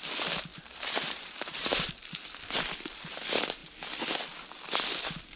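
Footsteps crunching through dry fallen leaves on a forest floor, about eight steps at a steady walking pace.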